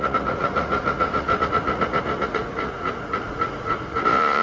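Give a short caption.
Dirt bike engines running on a ride, heard from the rider's helmet.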